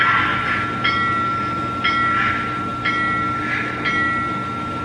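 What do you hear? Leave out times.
Simulated steam locomotive sound from a QSI Titan-U DCC sound decoder in a model Union Pacific 2-8-2 Mikado, played through its small onboard speakers.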